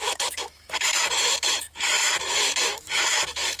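A cutting tool scraping a shale armlet as it turns on a pole lathe, in repeated rasping strokes about once a second with short pauses between them as the lathe reverses.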